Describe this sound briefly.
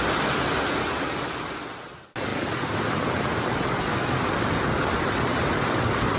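Heavy monsoon rain pouring down steadily, a dense even hiss.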